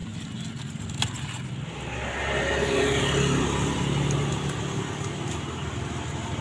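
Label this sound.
motor vehicle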